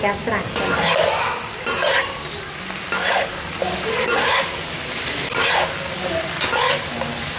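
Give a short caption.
Stir-frying chicken, green chilies and greens in a nonstick wok.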